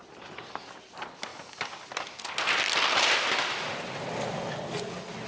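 Paint protection film crackling and rustling as it is rolled off onto a wet bumper, with scattered clicks that build to a louder crackle about two and a half seconds in, then a softer rustle.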